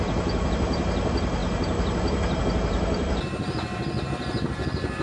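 Firefighting helicopter running steadily, heard from on board, with a regular beating rhythm over a steady roar. About two-thirds of the way through, the deep rumble drops away abruptly.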